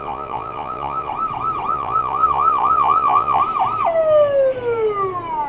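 Ambulance van's siren, a fast warble of about three and a half cycles a second, growing louder as it approaches. About three and a half seconds in, as it passes close by, the warble stops and the tone slides steadily down in pitch.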